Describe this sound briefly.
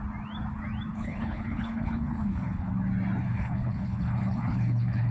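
Distant diesel locomotive of an approaching freight train: a steady low engine hum that grows gradually louder.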